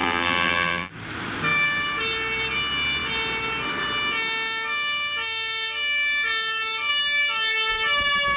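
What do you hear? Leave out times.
Fire trucks on an emergency run: a heavy truck's engine and tyre noise passing by, with a tone that slowly falls in pitch.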